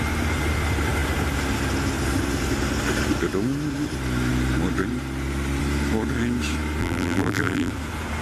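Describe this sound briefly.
Honda CB1100SF X-Eleven's inline-four engine running at road speed, heard from the riding motorcycle with wind rush on the microphone. The engine note steps to a new pitch a few times.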